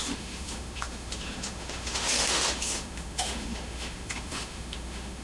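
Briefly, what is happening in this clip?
Lay's potato chips crunching as a man bites and chews them.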